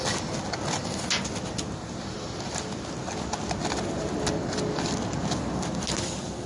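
Fingers scraping and picking loose wood chips out of a freshly bored mortise in a timber, giving scattered small clicks and taps, the sharpest about one and a half seconds in and a pair near the end.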